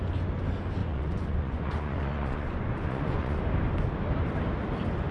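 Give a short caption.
Wind buffeting a GoPro's microphone: a steady, rumbling low noise with no pauses.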